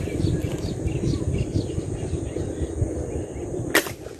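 A single sharp crack of an airgun shot near the end, the loudest sound, over low rustling wind noise on the microphone and a steady high insect buzz.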